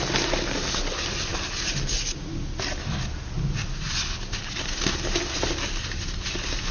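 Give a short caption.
Pressed, reformed gym chalk being crushed and crumbled: a steady run of dry, powdery crunching and crackling, with occasional sharper snaps as pieces break.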